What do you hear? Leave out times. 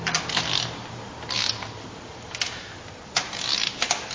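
Hand ratchet clicking in short, irregular bursts as cylinder head bolts are snugged down, with brief pauses between strokes and bolts. This is the snug-up pass before the bolts are torqued.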